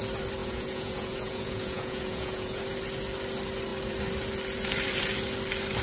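Sunflower oil sizzling steadily in a frying pan as flour-coated zucchini rounds are laid in to fry, with a faint steady hum underneath.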